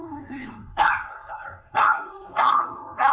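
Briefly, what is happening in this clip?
Small curly-coated poodle-type dog giving a long falling whine.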